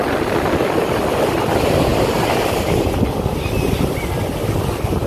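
Wind buffeting the microphone over the steady wash of sea surf, a continuous rushing noise with a low rumble.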